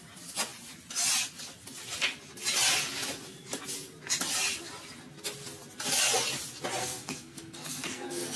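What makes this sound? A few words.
scraping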